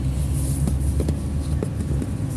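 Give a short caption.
Handling of a cardboard smartphone retail box: the lid sliding off, with light rustling, scraping and a few sharp clicks from the packaging and inner tray as items are taken out. A steady low rumble sits under it throughout.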